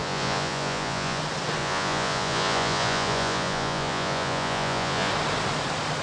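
Ocean surf breaking on a rocky shore: a rushing wash that swells about half a second in and again around three seconds in, over a steady low hum.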